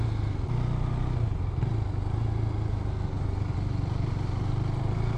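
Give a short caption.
Husqvarna Svartpilen 401's single-cylinder four-stroke engine running steadily on the road, with wind noise over the microphone.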